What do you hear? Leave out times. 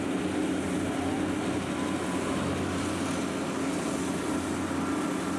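Rice combine harvester engines running steadily under load, a constant low drone that holds the same pitch throughout.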